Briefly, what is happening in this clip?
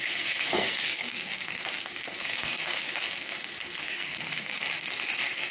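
Masala-coated kizhangan (sand whiting) fish sizzling and crackling in hot oil as they shallow-fry in a pan, a steady spitting hiss with small pops throughout.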